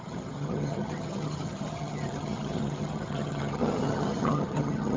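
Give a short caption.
A vehicle engine idling steadily.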